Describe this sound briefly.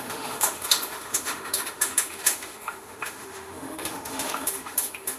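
Rinse water pouring from a rice cooker's inner pot into a stainless steel sink as washed rice is drained, with a hand pressing on the wet grains.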